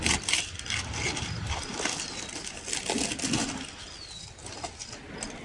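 Aluminium foil crinkling and rustling in quick irregular bursts as a foil cover over a baking tray is pulled open by hand. A bird's short falling whistle sounds twice in the background.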